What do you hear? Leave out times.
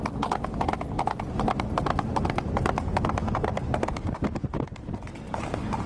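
Hoofbeats of horses running on a dirt road, a rapid, uneven clatter, heard from a moving car over its low road rumble.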